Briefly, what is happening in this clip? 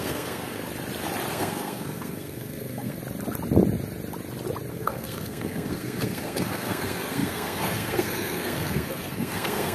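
Wind and surf noise with footsteps sloshing and splashing through shallow seawater over a rocky reef flat.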